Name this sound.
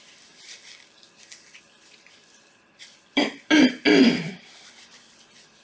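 throat clearing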